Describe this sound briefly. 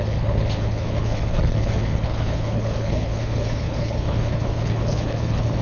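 Bus engine running steadily with road noise, heard from inside the moving bus: a constant low drone with a fainter whine above it.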